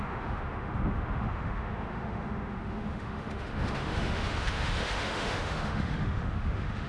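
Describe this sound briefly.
Wind buffeting the microphone over a steady low rumble.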